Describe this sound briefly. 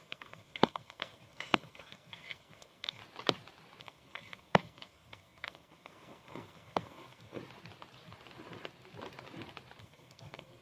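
Woven plastic sack being handled and crumpled.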